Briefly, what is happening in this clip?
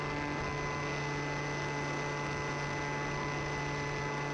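Model Cessna 337 RC plane's motors and propellers heard up close from an onboard camera in flight: a loud, steady drone with a whine of several tones, its pitch shifting slightly a few times as the throttle changes.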